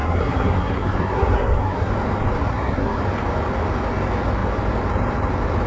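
Steady, loud low rumble with a hiss over it, unbroken throughout: constant background machine and room noise with no distinct events.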